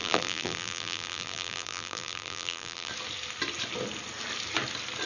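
Sliced onions sizzling as they fry in hot oil in an aluminium pressure cooker, a steady hiss, with a few light clicks of a metal spoon against the pot.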